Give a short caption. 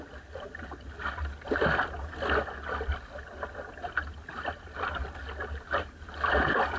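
Water splashing and rushing along the hull of a small wooden sailing dinghy as its bow cuts through a chop.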